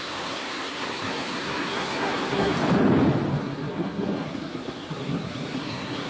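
Muddy floodwater rushing along a flooded street and a torrent pouring down a slope, a loud steady wash of water with heavier low rumbling about two and a half seconds in.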